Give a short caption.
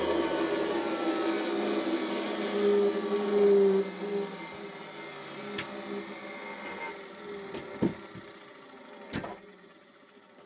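Summit upright vacuum cleaner's motor running at full speed with a steady whine.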